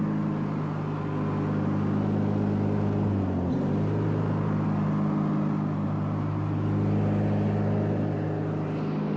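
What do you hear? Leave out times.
Lawn tractor's 1993 Briggs & Stratton opposed-twin engine running steadily as the tractor drives, with a few brief dips in engine speed.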